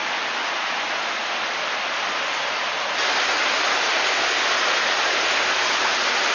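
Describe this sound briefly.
Rushing floodwater flowing through a concrete tunnel.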